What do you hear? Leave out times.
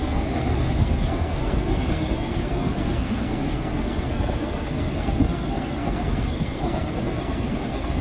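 Electric-hauled container freight train passing close by, its wagons rolling steadily along the rails.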